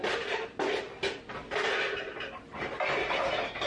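Metal baking pans clanking and rattling loudly against each other as a Bundt pan is pulled out of a stack in a lower kitchen cabinet. The irregular clatter runs on in several bunches.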